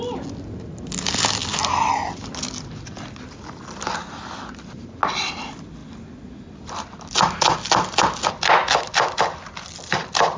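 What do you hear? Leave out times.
Chef's knife cutting raw bacon on a wooden cutting board.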